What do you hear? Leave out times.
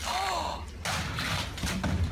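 A steady low rumble.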